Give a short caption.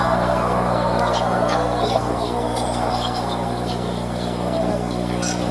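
Young eagles in the nest chirping and peeping faintly.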